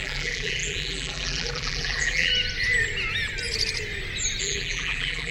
Dawn, Malvern, UK - 4am
Again recorded from 4am but this time the microphone rig is on the other side of the roof facing west towards the Malvern Hills a few hundred yards away and rising to around 1000 feet at this point. The roof has another feature facing the right hand mic which seems to produce an effect visible on the computer. At 9'47" my neighbour about 30 yards away across the road comes out to collect his milk and says "Morning Birdies" which stops all the most local bird calls for a time. Around 23'00 I think that is the Muntjac trying to make itself heard.This is another experiment with overnight recordings of longer duration.
MixPre 6 II with 2 x Sennheiser MKH 8020s in a home made wind baffle.
West Midlands, England, United Kingdom, 9 June 2021, 04:00